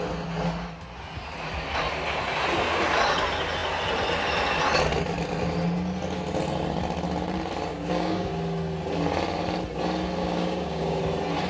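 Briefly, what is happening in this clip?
Scania R999 show truck's V8 biturbo engine revving hard, rising and falling, while its rear tyres spin and squeal on the pavement in a smoky burnout.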